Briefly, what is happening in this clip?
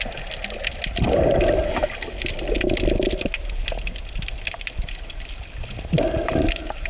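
Water sloshing and bubbling, recorded with the microphone underwater, so it sounds muffled. Crackles and clicks run through it.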